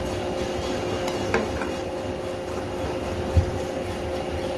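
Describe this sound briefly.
Small drum coffee roaster running steadily, with scattered sharp pops of the beans in first crack and the scrape of the metal sample trier drawn out of the drum.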